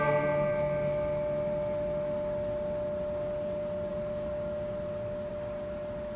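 A struck metal percussion instrument ringing on after the ensemble's last chord: one steady bell-like tone that fades slowly over the whole stretch. Its higher overtones die away within the first couple of seconds.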